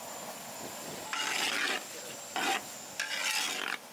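A long metal utensil scraping through chopped onions frying in butter in a large aluminium pot: three rasping stirring strokes, the first about one and a half seconds in and the last the longest.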